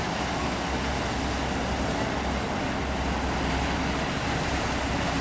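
Steady low drone of an approaching car ferry's engines, mixed with the hiss of wind and choppy water.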